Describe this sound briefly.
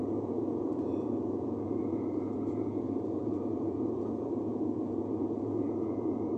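Steady drone of a turboprop airliner's engines and propellers heard from inside the cabin, with the landing gear down on approach to land.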